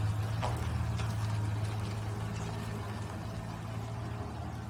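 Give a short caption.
Pickup truck engine running at low speed as the truck pulls slowly away, a steady low hum that fades gradually.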